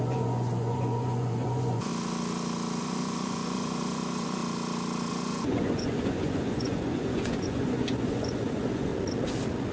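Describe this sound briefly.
Programat dental ceramic furnace running with a steady mechanical hum.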